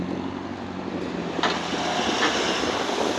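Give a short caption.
A car driving past close by.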